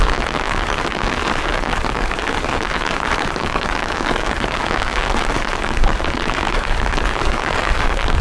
river Drava, Loka - walking, excavated gravel
rain drops, umbrella, flow of river water